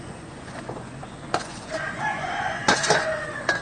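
Metal spoon clinking and scraping on a steel plate and pan as fried eggplant pieces are pushed into simmering curry, a few light clinks. A rooster crows faintly in the middle.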